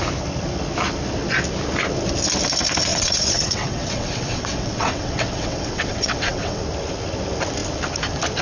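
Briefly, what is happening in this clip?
A dog rolling and digging in fresh snow: scattered soft crunches and clicks.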